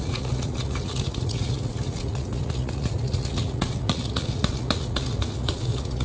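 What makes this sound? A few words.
clicks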